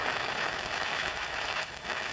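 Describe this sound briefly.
Stick-welding arc of a 6010 electrode crackling steadily as it digs a root pass into steel.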